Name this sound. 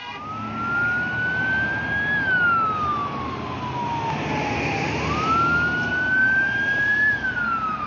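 siren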